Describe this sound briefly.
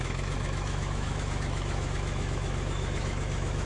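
Tractor engine running steadily under light load while towing a bale loader across a hayfield.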